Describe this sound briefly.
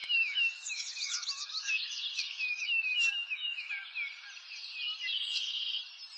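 Many small birds chirping and trilling over one another, a dense chorus of short high calls that never stops, over a faint soft background hiss.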